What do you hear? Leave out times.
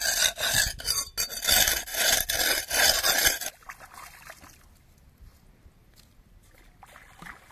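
A large knife blade being ground back and forth on a wet rock to sharpen it.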